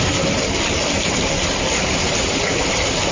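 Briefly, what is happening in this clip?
Steady rush of running water, with faint voices in the background.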